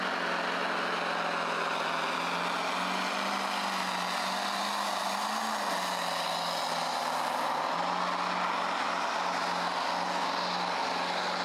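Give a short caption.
Diesel pickup truck doing a burnout: the engine is held at high revs at a nearly steady pitch that wavers a little, over the hiss of spinning, smoking tires.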